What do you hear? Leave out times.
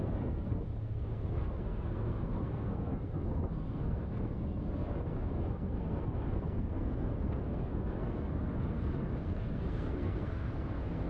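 Steady wind noise on the microphone over the road and engine noise of a Yamaha Aerox scooter being ridden.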